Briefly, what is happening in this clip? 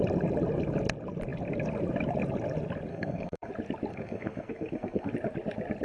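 Underwater churning and bubbling from a child kicking and splashing in a swimming pool, heard muffled through a camera's underwater housing.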